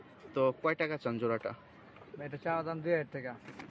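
Domestic pigeons cooing close by in two bouts of about a second each, the second starting about halfway through.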